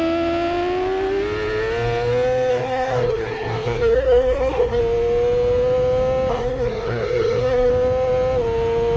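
2017 Yamaha YZF-R6's inline-four racing engine at high revs under full acceleration, its pitch climbing and then dipping briefly four times as it shifts up through the gears, with wind rushing past.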